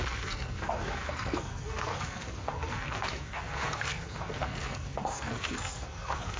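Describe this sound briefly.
Footsteps wading through shallow floodwater, splashing and sloshing irregularly with each step, over light rain falling on the water.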